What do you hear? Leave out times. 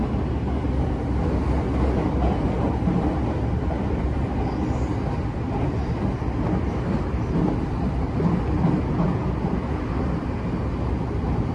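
JR East E233 series 5000-number electric train running between stations: a steady rumble of wheels and running gear on the rails.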